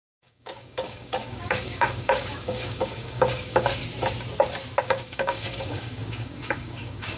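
Metal utensil stirring in a pot, with irregular sharp ringing clinks about twice a second over a faint frying hiss and a steady low hum. It cuts in abruptly about half a second in.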